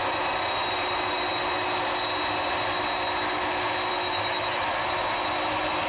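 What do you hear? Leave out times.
Boeing 747-400F freighter's jet engines running steadily, a broad roar with a constant high whine on top.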